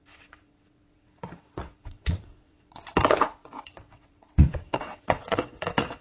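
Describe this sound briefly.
Metal parts of a hammer drill being handled and fitted together, clinking and knocking.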